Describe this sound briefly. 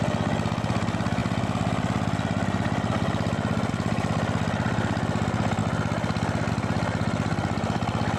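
Two-wheel power tiller's single-cylinder diesel engine running steadily under load as it is driven through a wet paddy field.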